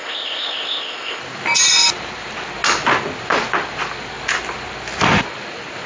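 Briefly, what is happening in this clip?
Metal engine parts knocking and clinking as a generator engine's covers and housings are fitted by hand: a scatter of sharp clinks and knocks.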